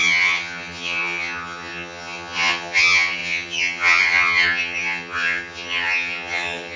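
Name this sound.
parrot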